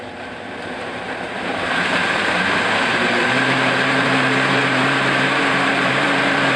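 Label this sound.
blender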